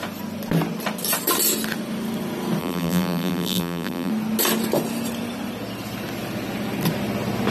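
Scattered metallic clinks and knocks from a ceiling fan stator and a hand tool being handled while its copper winding is cut out, the sharpest knock about half a second in. A faint steady hum lies underneath.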